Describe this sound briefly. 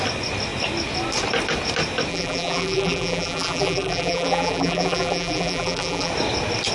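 Scattered sharp clicks and smacks of hand-eating: fingers working rice on a steel plate and mouth sounds of chewing. Behind them a steady, high, faint trill of crickets.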